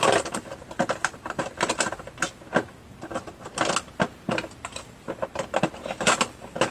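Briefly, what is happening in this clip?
Irregular clicking and clattering of small hard plastic cases as ink pads are rummaged through and picked up.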